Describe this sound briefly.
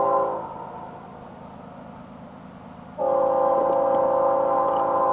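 Horn of a GE Evolution Series diesel locomotive leading a freight train, sounding the grade-crossing signal: long, long, short, long.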